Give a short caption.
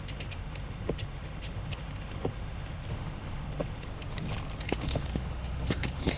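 Rain pattering on a moving car, scattered drops ticking on the windshield and roof over the steady low rumble and hiss of the car driving on a wet road, heard from inside the cabin.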